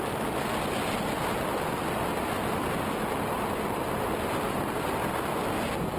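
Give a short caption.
Steady rushing wind noise from air streaming over the onboard camera's microphone on a SkyWalker 1900 FPV plane in flight.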